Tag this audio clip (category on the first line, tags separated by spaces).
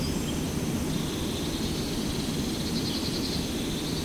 Soundscapes > Nature
Dendrophone soundscape natural-soundscape nature weather-data field-recording artistic-intervention sound-installation raspberry-pi data-to-sound modified-soundscape phenological-recording alice-holt-forest